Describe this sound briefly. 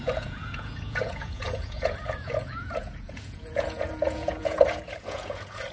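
Liquid sloshing and splashing in quick, uneven strokes, as curd is churned with water into buttermilk.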